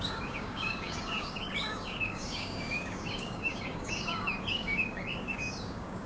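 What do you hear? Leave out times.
Small birds chirping and calling over steady background noise.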